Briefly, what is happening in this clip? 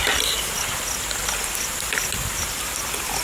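Steel ladle stirring heated milk in a steel pot as it curdles, with a few light clicks and clinks.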